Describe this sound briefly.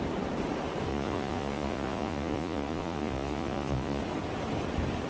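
Heavy rain pouring down, a steady even wash of falling water with no breaks.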